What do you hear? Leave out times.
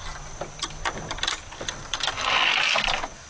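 Metal bolts and hardware clinking and knocking against a wooden board on a pickup truck's bed rail as it is worked on by hand.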